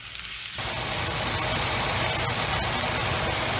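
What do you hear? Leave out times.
Sliced onions sizzling as they fry in oil in a frying pan.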